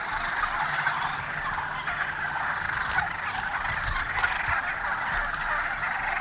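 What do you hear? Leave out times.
A flock of wild turkey hens calling constantly, a dense chatter of overlapping calls, as the hens sort out their pecking order.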